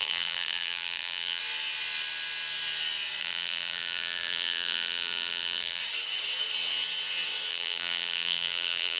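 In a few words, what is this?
angle grinder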